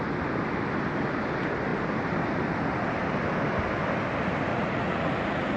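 Steady rush of mountain creek waterfalls, an even wash of water noise that grows slightly louder.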